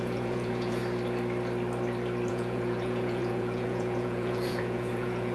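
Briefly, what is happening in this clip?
Aquarium filtration running: a steady low hum with water trickling and splashing into the tank.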